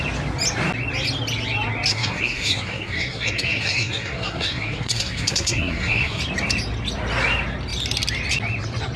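A shopful of caged birds chirping and chattering together in a constant stream of short, repeated chirps, over a low steady hum. About five and a half seconds in there is a brief burst of sharp clicks.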